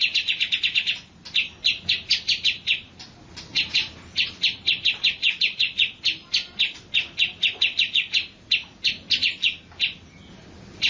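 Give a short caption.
Bird trilling.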